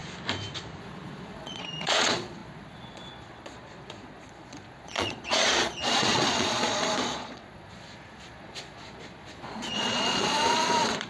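Electric drill-driver backing out the front screws of a washing machine's top control panel. It runs in three bursts, a short one and then two of about two seconds each, with the motor's pitch rising and falling as it spins.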